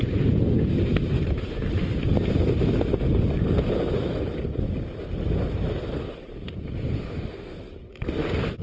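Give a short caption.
Wind buffeting a helmet-mounted camera, with skis sliding over spring snow on a downhill run.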